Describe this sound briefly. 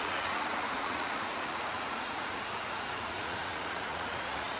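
UK emergency-vehicle siren.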